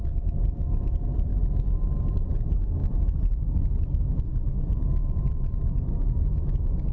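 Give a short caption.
Car engine and road rumble heard from inside the cabin while driving.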